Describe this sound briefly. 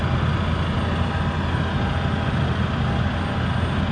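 Steady engine drone with a low rumble and a faint, even whine above it.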